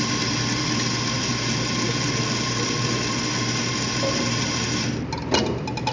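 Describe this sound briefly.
Electric espresso burr grinder running steadily, grinding coffee beans into a portafilter.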